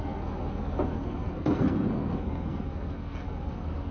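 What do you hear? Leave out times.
Steady low engine hum throughout.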